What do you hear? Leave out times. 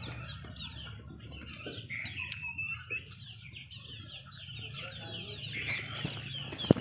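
A flock of young desi chickens calling while they forage.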